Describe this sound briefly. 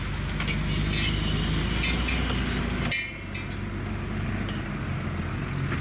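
Fendt Favorit 512 C's six-cylinder diesel engine running steadily under load while pulling a four-furrow reversible plough.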